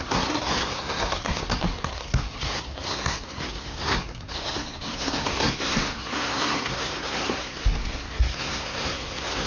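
Thin plastic bag crinkling and rustling as it is pulled off a helmet by hand, with many small crackles throughout and a couple of dull knocks about seven and a half seconds in.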